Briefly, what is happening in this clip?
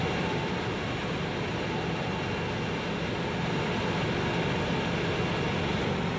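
Helicopter in flight heard from inside the cabin: engine and rotor noise running steady and loud, with faint high steady whines on top.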